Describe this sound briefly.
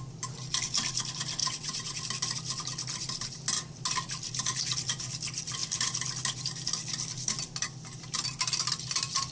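Wire whisk beating curd in a glass bowl: rapid, steady scraping and ticking of the wires against the glass, stopping briefly a few times. The curd is being whisked smooth so the sugar in it dissolves.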